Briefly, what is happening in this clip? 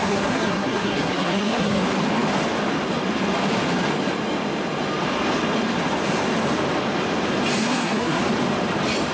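Intermodal container wagons of a freight train rolling past at speed: a loud, steady rumble of steel wheels on the rails.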